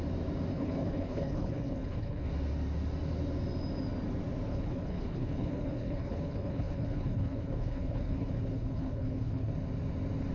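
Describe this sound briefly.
Semi-truck's diesel engine running under way, heard from inside the cab. Its note rises and falls a few times as the truck pulls away and gathers speed.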